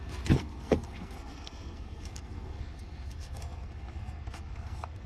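A Ford F-150 crew cab's rear door is unlatched and swung open, giving two sharp clunks about half a second in. A steady low rumble runs underneath.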